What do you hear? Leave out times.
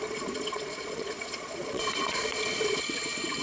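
Scuba breathing underwater through a regulator, heard through a camera's underwater housing.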